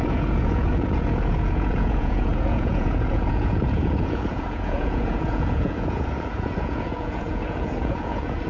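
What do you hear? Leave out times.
Steady low rumble of a riverboat's engine running under way, with a faint steady hum above it.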